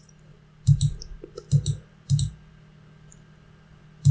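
Computer mouse button clicking: a few separate clicks in the first half, then a quick run of clicks near the end.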